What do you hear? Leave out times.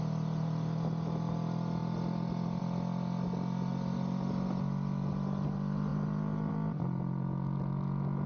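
Kawasaki Ninja 650 parallel-twin with an Akrapovic exhaust running under way: the engine note holds steady.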